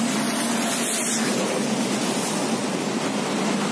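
Diesel-hauled passenger train passing directly beneath: the locomotive's engine and the coaches rolling over the track make a loud, steady rush of noise that swells slightly about a second in.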